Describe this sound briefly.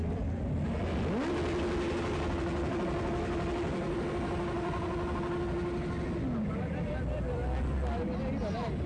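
Vehicle traffic and people's voices.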